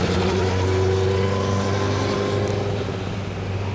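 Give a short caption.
Sport motorcycle engines passing through mountain-road bends one after another, revving up and down through the gears, with the engine note rising and falling.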